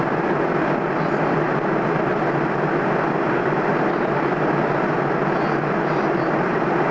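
Steady cabin noise inside an airliner descending to land: an even rush of engine and airflow with a faint steady hum running through it.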